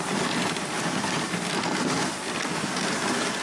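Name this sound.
dog sled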